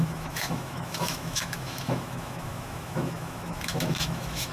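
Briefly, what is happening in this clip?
Hands handling paper and a thin neoprene rubber sheet on a workbench: scattered short rustles, rubs and light taps.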